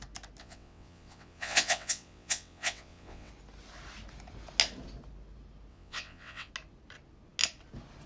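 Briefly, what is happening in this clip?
Irregular mechanical clicks and rattles from a Mercedes W140 ignition lock assembly and its key, worked by hand with the key being turned and the interlock operated in place of the transmission cable to release the key.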